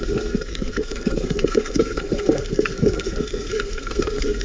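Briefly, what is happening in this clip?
Muffled underwater sound picked up by a submerged camera on a coral reef: a steady low hum and rumble of water with many scattered clicks and knocks.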